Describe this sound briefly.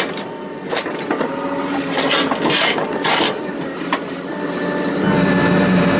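Backhoe engine running under hydraulic load while its bucket crushes 5-gallon metal cans, with repeated sharp metallic crunches and clanks as the cans fold flat.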